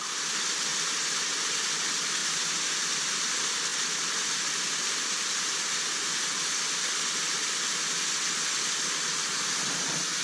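Steady rush of a small stream's water spilling over a little waterfall.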